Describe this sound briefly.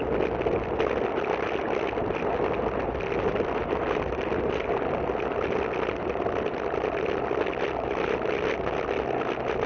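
Steady wind and rolling noise of a bicycle ride, mixed with the hum of motor traffic on the roadway alongside.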